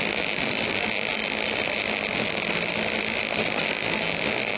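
MIG welding arc burning steadily as an uphill root pass is laid in a vertical groove joint on plate: a continuous crackling hiss with no breaks.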